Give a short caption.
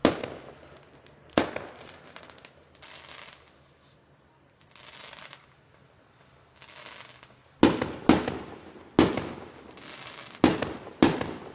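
Aerial fireworks going off.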